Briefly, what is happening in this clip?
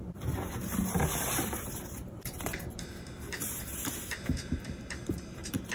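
Cardboard being handled and slid across a cutting mat, with scattered light taps and knocks.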